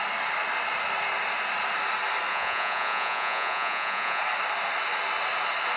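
Electric heat gun running steadily: a blowing fan hiss with a faint steady whine in it, the hot air being used to shrink a printed heat-shrink wrap onto a battery cell.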